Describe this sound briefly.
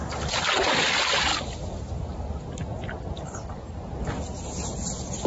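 A hooked fish splashing at the water's surface while being played on a rod.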